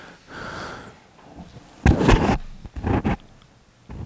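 Handling noise on a head-worn microphone: rustling and scuffing, with a sharp thump about two seconds in and a few more short knocks as a hand brushes the mic.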